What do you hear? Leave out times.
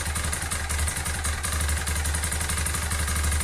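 Loncin JL250GY Rover's air-cooled single-cylinder engine idling with a rapid, regular, dry knock. The mechanic suspects a valve striking, possibly from a stretched timing chain that has jumped a tooth, with a connecting-rod knock also in question.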